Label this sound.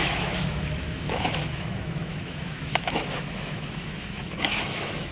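crumbling cement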